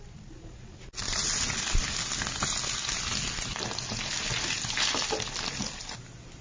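Slices of boiled pork frying in hot oil in a pan, sizzling with a dense crackling hiss. It starts abruptly about a second in and cuts off abruptly near the end.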